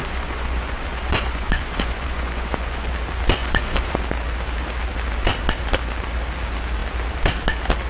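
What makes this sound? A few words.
revolver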